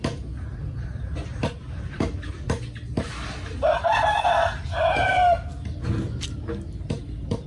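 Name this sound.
rooster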